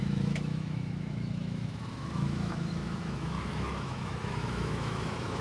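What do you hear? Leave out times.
Small motor scooters running at low speed as they edge past one after another, the engine sound swelling as they come close.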